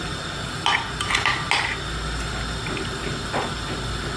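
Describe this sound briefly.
Metal spoon clinking and scraping against a ceramic bowl while chili paste is scraped out of it into a pan of stock. Scattered light clinks.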